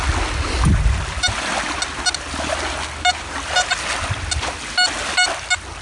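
XP ORX metal detector with an elliptical HF coil giving short, repeated beeps of one pitch as the coil is swept over the sand, loudest near the end. A brief low rumble comes about a second in.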